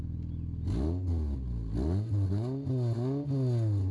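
1998 Honda Civic engine idling, then revved in several quick throttle blips, the pitch rising and falling with each, before dropping back toward idle near the end; heard at the exhaust tailpipe.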